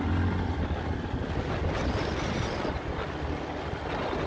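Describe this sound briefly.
ATV engine running while the quad is ridden, a steady mechanical noise with small shifts in level.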